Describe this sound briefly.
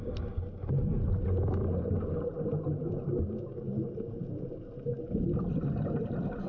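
Scuba diver breathing underwater through a regulator.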